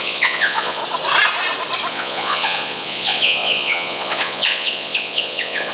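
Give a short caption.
Dense, constant chirping and whistling from many caged birds.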